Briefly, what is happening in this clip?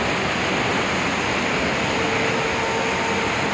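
Steady, loud rushing noise with no break.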